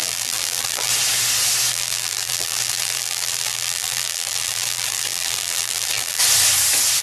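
Onions, tomatoes and peppers sizzling in oil in a frying pan: a steady frying hiss, with a couple of sharp clicks, one about a second in and one near the end.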